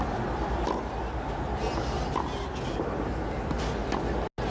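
Tennis ball struck back and forth in a baseline rally on clay: about four sharp pocks, one every second or so, over a steady hiss. The sound cuts out completely for a moment near the end.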